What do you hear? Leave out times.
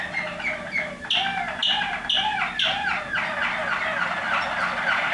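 Waterslager canary singing.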